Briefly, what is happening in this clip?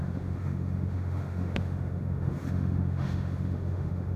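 Wind buffeting the microphone and water rushing and slapping along the hull of a sailboat under way in choppy sea, a steady low rumble throughout.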